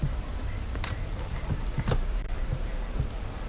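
A handful of scattered sharp clicks from a computer keyboard and mouse, the loudest about a half and one and a half seconds in, over a steady low hum.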